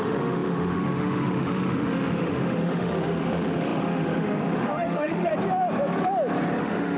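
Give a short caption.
Dirt-track racing trucks' engines running loudly and steadily, with the pitch rising and falling here and there as they accelerate and back off.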